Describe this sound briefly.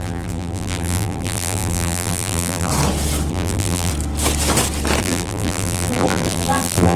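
Plastic shopping bag crinkling and rustling in irregular bursts as it is handled and cut open with scissors.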